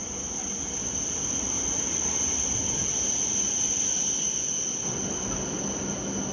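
Train running with a steady high-pitched squeal over the rumble of the ride; the squeal cuts off suddenly about six and a half seconds in.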